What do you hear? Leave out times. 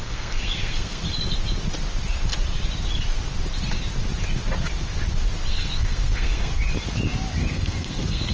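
Wild birds chirping throughout.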